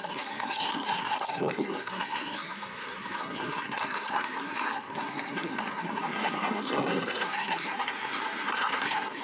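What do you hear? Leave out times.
Water lapping and splashing at the shoreline, a steady wash broken by many small splashes.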